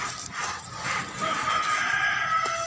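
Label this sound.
animal call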